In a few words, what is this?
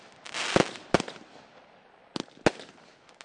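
fireworks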